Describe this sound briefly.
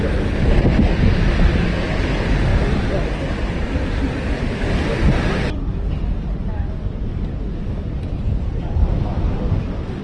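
Beach ambience.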